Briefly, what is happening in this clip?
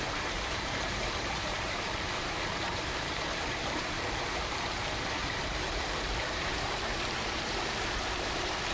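Steady rushing of running water, like a stream or small waterfall.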